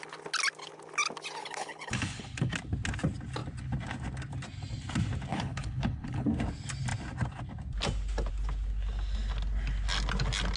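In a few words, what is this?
ratchet wrench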